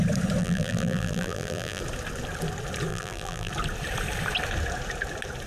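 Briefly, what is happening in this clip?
Underwater sound of a scuba diver breathing through a regulator.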